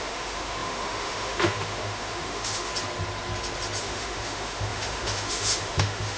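A pen scratching across paper on a desk in short strokes as a word is written by hand, with a knock about one and a half seconds in and another near the end, over a faint steady hum.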